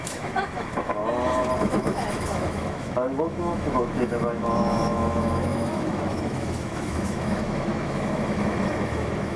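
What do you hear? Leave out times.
Nissan Diesel U-UA440LSN city bus heard from inside: the diesel engine running under way, its pitch rising and falling several times as the bus pulls through its gears.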